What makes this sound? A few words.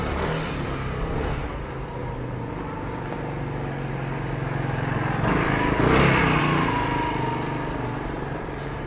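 motor vehicle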